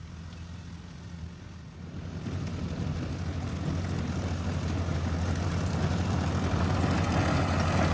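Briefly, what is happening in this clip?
Rice combine harvester running steadily as it cuts and threshes, a low engine hum under the rattle of its machinery.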